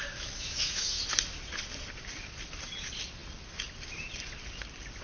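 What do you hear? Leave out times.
Forest ambience with scattered animal chirps and the crackle of dry leaf litter under stump-tailed macaques' footsteps.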